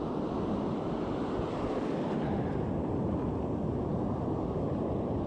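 Ocean surf washing steadily onto the beach, with wind on the microphone.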